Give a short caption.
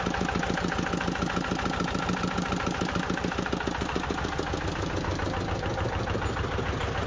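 Công nông farm truck's single-cylinder diesel engine running steadily, a rapid even chugging that carries on throughout.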